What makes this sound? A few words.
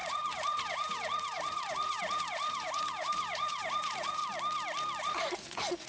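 siren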